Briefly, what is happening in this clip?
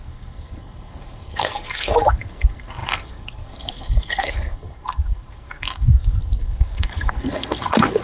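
Canoe paddles dipping and pulling through calm lake water in irregular strokes, with splashes and drips off the blades.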